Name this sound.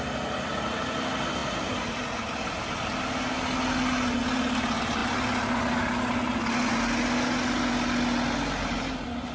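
garbage truck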